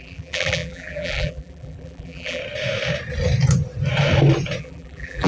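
Handling noise from a TV mainboard being worked on by hand on a workbench: scattered rustling and scraping, with a sharp click about five seconds in.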